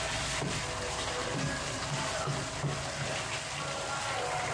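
Thick dinuguan of pork and black pudding sizzling faintly in a stainless steel pan while a wooden spoon stirs it, with a few soft knocks of the spoon.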